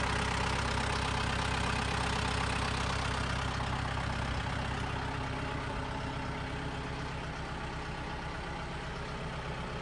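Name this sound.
tractor engine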